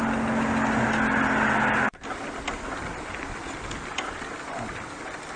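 Steady vehicle hum and road noise while cycling beside a main road, cut off suddenly a little over one and a half seconds in. Quieter bicycle riding follows, with a few light clicks and rattles over paving stones.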